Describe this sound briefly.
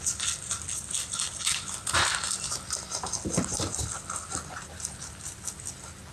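Two rabbits chewing and tearing Chinese broccoli leaves: quiet crisp crunches with crinkling of the leaves.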